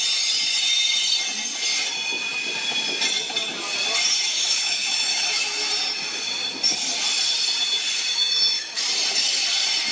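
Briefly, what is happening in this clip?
Wheels of LHB passenger coaches squealing on curved track as the train moves out over the points: several high, shrill tones that overlap and shift continuously, over the rolling rumble of the wheels on the rails.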